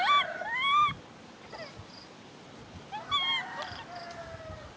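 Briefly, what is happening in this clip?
Baby macaque crying.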